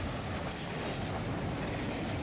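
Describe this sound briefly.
Double-stack intermodal freight cars rolling past at close range: a steady rumble of steel wheels on rail, with scattered clicks and clanks.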